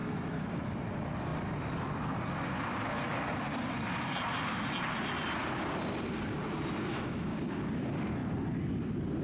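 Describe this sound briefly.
Gulfstream G200 business jet's twin Pratt & Whitney Canada PW306A turbofans spooling up to takeoff power.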